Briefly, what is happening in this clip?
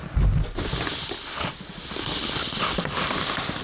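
Crumpled kraft packing paper and a plastic wrapper rustling and crinkling as hands dig through a cardboard box, in uneven bursts with crackly clicks.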